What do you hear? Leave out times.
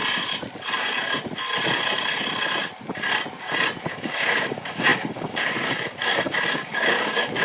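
Turning chisel cutting a spinning wood blank on a wood lathe: a harsh, rasping scrape of shavings peeling off, broken by many short gaps as the tool comes off the wood.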